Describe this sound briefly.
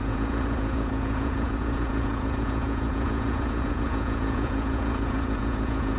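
Sport motorcycle engine idling steadily, with an even, unchanging hum.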